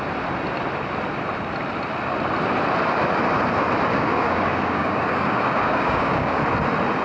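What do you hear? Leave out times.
Surf washing onto a sandy beach.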